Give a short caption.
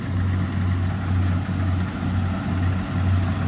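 Diesel engine of a rice combine harvester running as it cuts the field: a steady low drone with a rapid pulse and a haze of machine noise.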